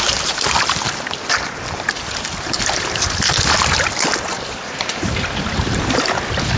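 Footsteps splashing through mud and shallow water on a waterlogged path as a loaded bicycle is pushed alongside, with irregular splashes and knocks.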